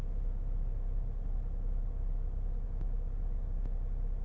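Mack semi-truck's diesel engine idling while the truck stands at a traffic light, heard from inside the cab: a steady low rumble.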